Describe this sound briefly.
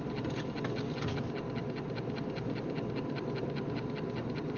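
Kitchen handling sounds as a refrigerator is opened and a cake on a plate is taken out: light clicks and rustling.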